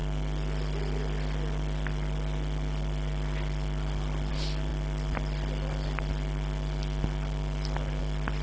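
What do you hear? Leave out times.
Steady electrical mains hum with its overtones, a constant low buzz.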